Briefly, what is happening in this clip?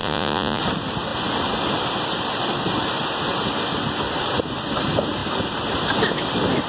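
Waterfall pouring into its plunge pool close by: a steady rush of falling water.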